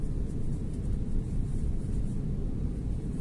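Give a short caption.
Steady low background rumble.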